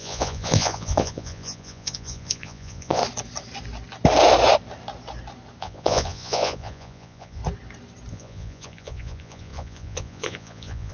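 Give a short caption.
Domestic rabbit chewing a dandelion flower and stem: faint, quick crunching clicks.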